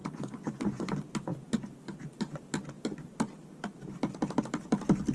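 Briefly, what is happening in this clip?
Eggs being beaten with a fork in a bowl.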